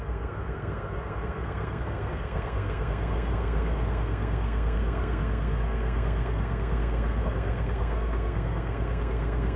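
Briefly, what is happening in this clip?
Miele W1 front-loading washing machine running.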